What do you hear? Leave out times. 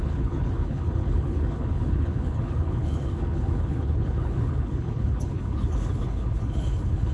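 Semi truck's diesel engine and tyres at steady highway speed, heard from inside the cab: a constant low rumble with a faint steady whine over it.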